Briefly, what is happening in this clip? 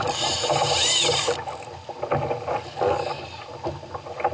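Choppy sea sloshing against a plastic fishing kayak's hull while a conventional fishing reel is cranked fast to take up slack line on a running roosterfish.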